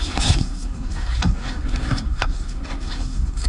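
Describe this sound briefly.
A new leather shift boot being handled and fitted onto its frame by hand: irregular rubbing and creasing of leather with scattered small clicks and taps.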